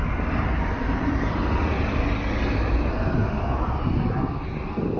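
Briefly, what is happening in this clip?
Road traffic passing on a city street.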